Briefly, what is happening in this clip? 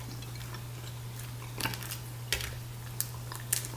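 Boiled crawfish being peeled by hand and eaten.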